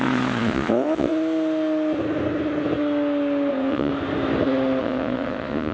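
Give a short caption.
BMW E46 M3's S54 straight-six with a Top Speed muffler and added resonator, driven past in several flybys. The exhaust note climbs with the revs and drops back, either at a gear change or as the car passes. It has a deep tone with little rasp.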